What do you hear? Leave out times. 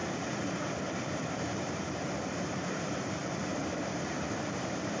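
Steady, unbroken rush of a large waterfall pouring off a cliff into the sea.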